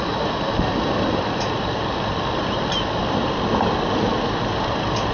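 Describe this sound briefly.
Hot air balloon propane burner firing in blasts overhead.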